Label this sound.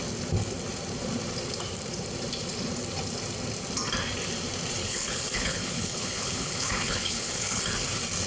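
frying food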